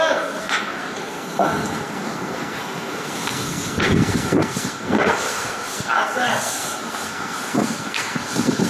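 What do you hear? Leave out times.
Street clash with tear gas.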